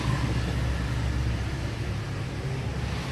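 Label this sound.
vehicle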